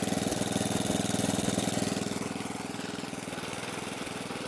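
Atco Balmoral cylinder mower running with its Tecumseh engine, louder for the first couple of seconds and then a little quieter. Mixed in is a noise that the owner puts down to the front roller, which he thinks wants greasing.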